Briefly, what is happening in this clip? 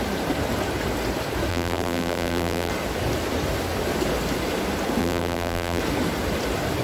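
Wooden water-lifting wheel (noria) turning, its buckets pouring and spilling water in a steady splashing and dripping rush.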